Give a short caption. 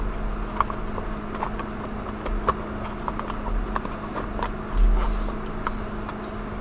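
Glossy oracle cards being handled on a cloth-covered table: scattered light ticks and taps.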